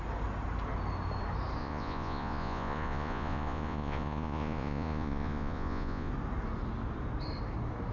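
Street ambience with a vehicle's engine passing, swelling through the middle and easing off, and a few short high bird chirps.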